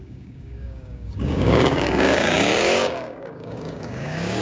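Car engine revving hard: the pitch climbs for about a second and a half, falls away, then climbs again briefly near the end.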